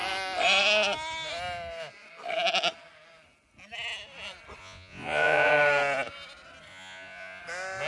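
Zwartbles sheep bleating, a run of separate and overlapping calls with wavering pitch; the longest and loudest bleat comes about five and a half seconds in.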